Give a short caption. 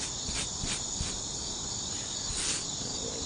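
Crickets singing in the evening.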